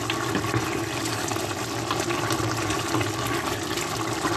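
Pot of yogurt chicken curry cooking on the stove: a steady watery simmer, with a few light clicks of a utensil against the pot, the clearest about a second in.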